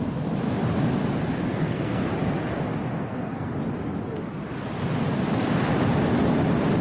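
Small sea waves breaking and washing up a pebble beach, a steady surf hiss. A bigger wave comes in about four and a half seconds in and is the loudest part.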